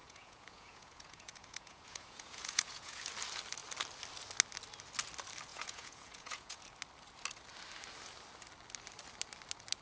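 Small fire of dry twig kindling crackling, with many irregular sharp pops that are busiest a few seconds in, and twigs rustling as they are pushed into the flame.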